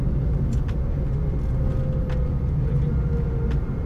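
Steady low rumble inside a Boeing 737-900ER cockpit as the airliner slows on the runway after landing, with a faint steady hum and a few light clicks about a second and a half apart.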